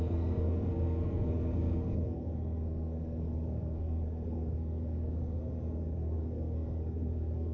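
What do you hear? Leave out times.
Piper Warrior II's four-cylinder Lycoming engine droning steadily at cruise power, heard inside the cockpit.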